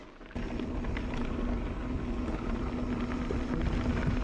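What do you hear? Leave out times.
Mountain bike rolling along dirt singletrack: steady tyre rumble with the bike rattling over the rough ground. A few sharp knocks over bumps.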